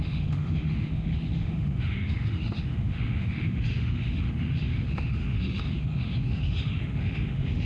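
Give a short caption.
Many distant birds calling in short chirps and calls, over a steady low rumble.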